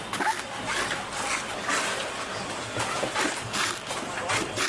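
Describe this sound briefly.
A large knife chopping into coconuts: about ten sharp strikes at an uneven pace, with voices in the background.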